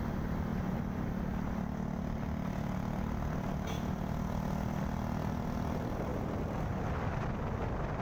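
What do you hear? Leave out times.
Motorcycle engine running steadily while riding, its note shifting up and down a few times, with low rumble from the ride.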